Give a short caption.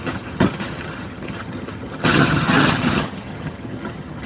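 Loose oil palm fruits being picked up by hand and dropped into a woven plastic sack, the sack rustling.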